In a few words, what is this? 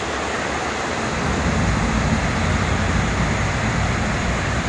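fountain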